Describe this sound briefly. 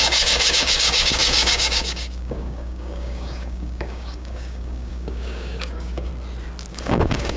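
Wooden paddle parts being handled on a workbench.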